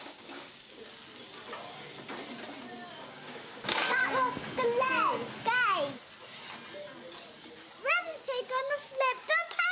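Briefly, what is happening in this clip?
Children's excited exclamations, their voices sliding up and down in pitch, over the clatter of black steel frying pans knocking on a gas range as thin pancakes are tossed and flipped, with pancakes sizzling in the pans.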